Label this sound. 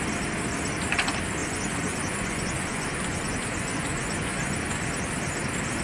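screwdriver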